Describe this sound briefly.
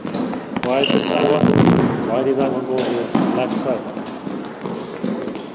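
A futsal ball being kicked and striking the floor and walls of a gymnasium.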